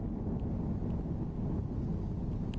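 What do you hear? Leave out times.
Cabin noise of an Airbus A330-200 rolling out on the runway after touchdown: a loud, steady rumble from the engines and the wheels.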